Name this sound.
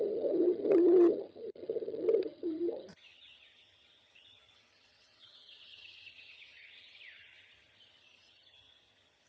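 pigeon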